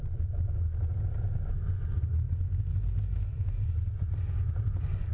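Sportfishing boat's engines running with a loud, steady low rumble, with water churning in the wake behind the stern.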